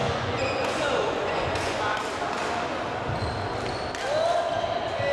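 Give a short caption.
Badminton hall sounds.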